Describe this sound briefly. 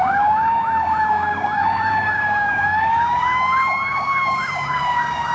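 Fire truck sirens on an emergency response.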